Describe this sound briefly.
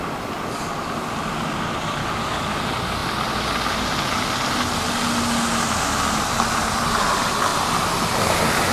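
A bus approaching, its engine and tyre noise growing steadily louder.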